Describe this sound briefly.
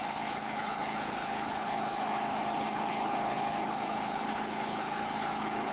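John Deere LX176 lawn tractor's 14 hp OHV engine running steadily while the tractor pushes a front plow blade through slush.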